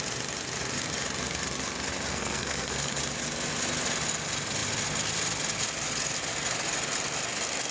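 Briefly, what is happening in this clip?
Gardener's motor-driven mowing machine running steadily with a loud, rattling clatter.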